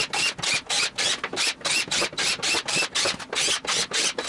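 Cordless drill working holes through an aluminum sheet: an even, rapid run of rasping pulses, about four or five a second.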